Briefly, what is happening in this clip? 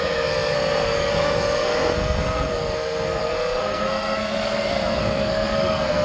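Electric motors and propellers of an FPV racing quadcopter whining, several close pitches that rise and fall together as the throttle changes, over a low rush of air.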